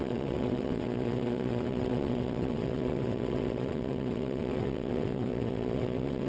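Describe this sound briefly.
Gyroplane's engine and propeller running steadily at cruise power in low flight.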